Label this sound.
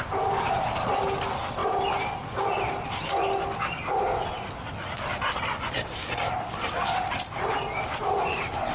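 dog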